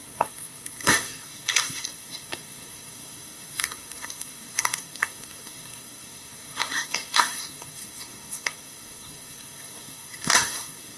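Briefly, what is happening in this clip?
Screwdriver prying apart a 3D-printed plastic tire mold that was cast without mold release, with the cured silicone tire inside. A dozen or so sharp clicks, cracks and snaps come at irregular moments as the mold and silicone are forced apart, with faint scraping between them.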